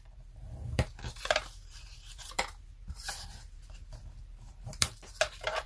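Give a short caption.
A small piece of paper being scored and creased along fold lines: irregular scrapes and taps of paper and tool, with a few louder strokes.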